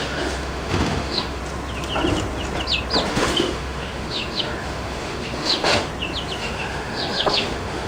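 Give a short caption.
Young rooster chicks peeping in many short, high chirps.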